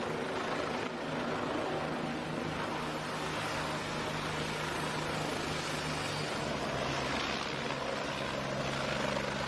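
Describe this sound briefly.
Turbine helicopters running close by, steady rotor and turbine noise throughout.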